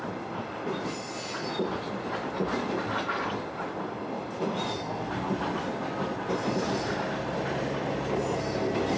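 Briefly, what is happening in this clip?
KiHa 110 series diesel railcar running along the line, heard from inside at the front: wheels clacking over rail joints with a low engine drone and a brief squeal from the wheels.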